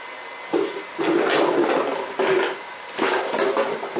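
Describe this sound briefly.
Neapolitan Mastiff puppy and adult dog scuffling on the bedding of a wire crate.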